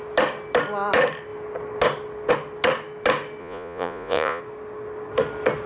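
Chinese cleaver chopping and cracking cinnamon stick on a wooden cutting board: about a dozen sharp knocks of the blade on the board, in uneven clusters with a short pause just before the end.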